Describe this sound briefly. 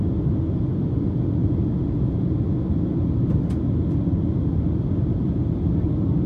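Steady low cabin noise of a Boeing 737-800 in flight, the rush of airflow and the hum of its CFM56 engines heard inside the cabin at a window seat over the wing.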